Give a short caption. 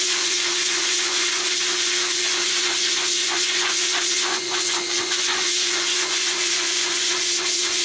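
Metro Vac Master Blaster 8 HP pet blower running steadily: a rush of air with a constant steady whine, used to blow the shedding undercoat out of a Siberian husky's coat.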